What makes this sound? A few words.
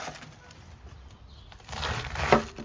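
breaking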